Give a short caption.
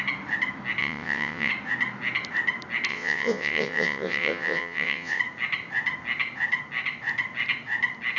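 Frogs calling from the waterfall.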